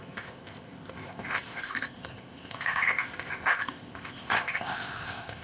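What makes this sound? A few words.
power drill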